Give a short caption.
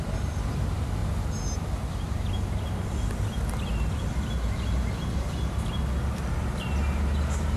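Steady low rumble of an idling diesel locomotive engine.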